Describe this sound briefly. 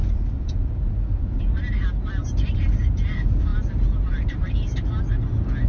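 Car engine and road noise heard from inside the cabin: a low, steady idle while stopped.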